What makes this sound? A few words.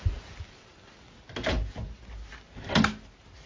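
window handle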